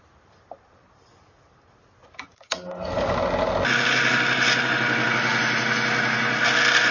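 Benchtop drill press starting up about two and a half seconds in and running steadily with a hum and a high hiss as the bit drills through 1/8 inch copper busbar, then stopping abruptly near the end.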